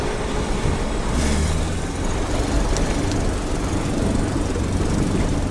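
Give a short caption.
A Toyota Hilux 4WD fording a waist-deep, flowing creek: the engine runs under load with a constant rush of water around the vehicle.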